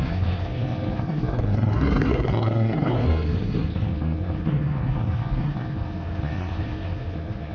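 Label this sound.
motorcycle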